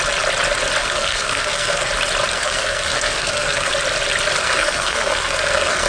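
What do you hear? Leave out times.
Steady rain, an even unbroken hiss of falling water picked up by a trail camera's microphone.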